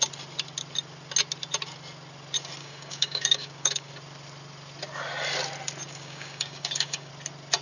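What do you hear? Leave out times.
Scattered sharp metallic clicks and clinks of a hand wrench working the wheel bearing hub's mounting bolts as they are snugged down, over a steady low hum.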